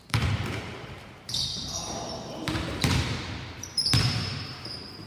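Basketballs bouncing on a sports hall floor, several irregular hits that echo through the hall, with high squeaks of sneakers on the court.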